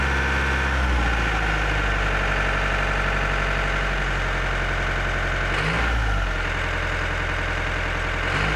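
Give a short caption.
Tractor engine running, its pitch stepping up and down repeatedly as it revs and settles.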